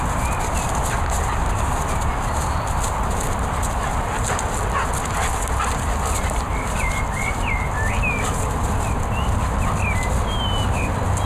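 A Bernese Mountain Dog and an English Pointer play-fighting and chasing on grass, with short scuffs and clicks from their scuffling. Short high chirping notes come and go, thickest in the second half.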